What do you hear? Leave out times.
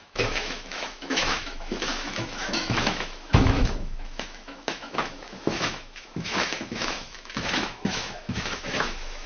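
A shovel blade scraping across a plywood floor in repeated rough strokes with short pauses between them.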